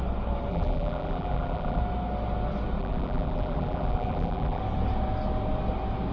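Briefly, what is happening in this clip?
JR West 223 series 2500 subseries electric train running, heard from inside the passenger car: a steady low rolling rumble with a faint motor whine that climbs slowly in pitch.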